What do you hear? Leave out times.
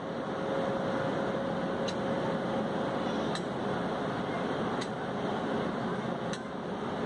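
WAP7 electric locomotive's running machinery giving a loud, steady hum and hiss with a faint steady whine.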